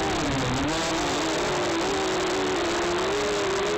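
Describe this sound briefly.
Small high-revving motor of a radio-controlled car heard from a camera riding on it, its pitch rising and falling continually as the throttle is worked, over a steady rushing noise from the ride across rough grass. Very loud throughout.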